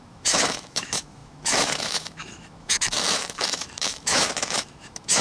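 Ferro rod scraped hard with the Condor Woodlaw bushcraft knife, five rasping strokes about a second apart, throwing sparks into a tinder bundle of fine wood shavings to light a fire.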